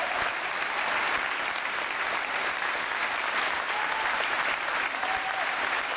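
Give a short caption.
Audience applauding steadily, a dense even clatter of many hands clapping.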